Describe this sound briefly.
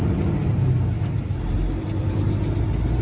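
Tractor-trailer's diesel engine heard from inside the cab, running steadily as the truck pulls away and drives on, with a faint high whine that rises and falls.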